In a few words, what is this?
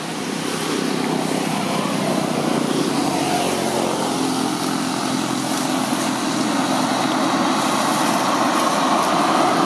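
road traffic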